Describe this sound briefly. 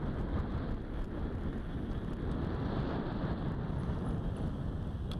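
Wind buffeting the microphone of a camera on a moving recumbent trike, with tyre and road rumble, as a steady loud rush.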